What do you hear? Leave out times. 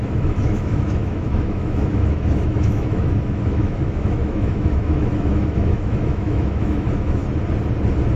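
Cabin noise inside an MTR M-Train running through a tunnel: a loud, steady rumble of wheels and running gear with a thin steady tone above it.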